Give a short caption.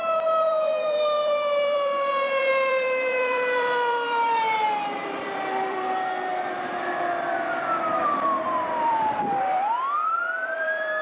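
Fire engine sirens. First a siren slowly winds down.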